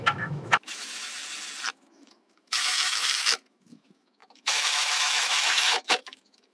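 Cordless electric ratchet running in three short bursts, each about a second long, driving mounting bolts down; the first burst is quieter than the other two. A few light clicks come before and after the bursts.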